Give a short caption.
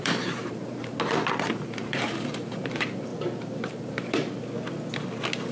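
Irregular sharp clicks and clacks of hands working at a doll's plastic packaging and accessories, about half a dozen.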